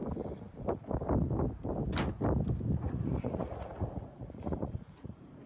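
Sliding side door of a Nissan NV200 cargo van being unlatched with a sharp click a little over two seconds in and rolled open, with knocks and handling noise, under wind buffeting the phone's microphone.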